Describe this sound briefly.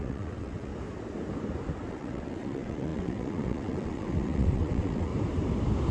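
Ocean surf breaking and washing up a sandy beach, mixed with wind buffeting the microphone.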